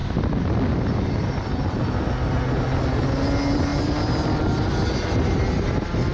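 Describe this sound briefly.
Racing kart engine at full race pace, its pitch climbing steadily on each straight and dropping back as it brakes for the corners, several times over. Under it runs a steady rush of wind and road noise.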